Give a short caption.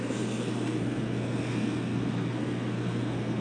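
Steady rushing background noise with a constant low hum underneath and a few faint clicks.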